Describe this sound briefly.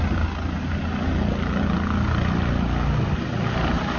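Helicopter turbine engine and rotor running loudly and steadily: a deep rumble with a thin high whine over it.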